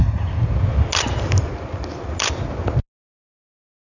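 Camera shutter fired three times, about a second and a quarter apart, each a short sharp click.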